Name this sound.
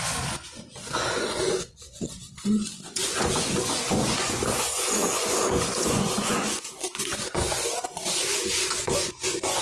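whiteboard eraser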